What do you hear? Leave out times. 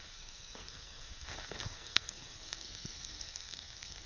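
Lamb ribs on a stick sizzling over campfire embers, with small crackles and pops of fat.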